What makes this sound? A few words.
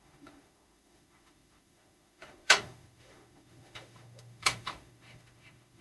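knocks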